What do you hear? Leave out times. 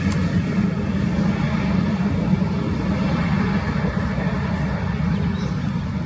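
Boeing 737-800's CFM56 jet engines at take-off thrust.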